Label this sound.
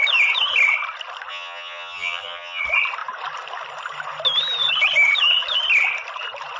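thrush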